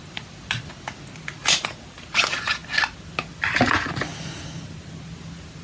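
A small cardboard product box being opened and a small plastic pot of lip and cheek balm slid out and handled: a scatter of light clicks, taps and scrapes with faint rustling over the first four seconds, the sharpest about two seconds in.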